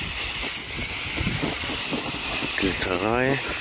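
Handheld fountain firework burning with a steady hiss as it sprays sparks, with wind buffeting the microphone. A short spoken word near the end is the loudest sound.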